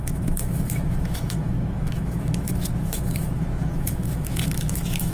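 Clear vinyl transfer tape being peeled slowly off vinyl lettering on a painted wooden block, giving small scattered crackling ticks as the adhesive lets go, thicker near the end. A steady low hum runs underneath.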